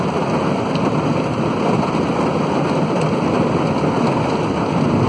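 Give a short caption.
Steady rain falling in a thunderstorm, an even hiss with a few faint ticks of individual drops.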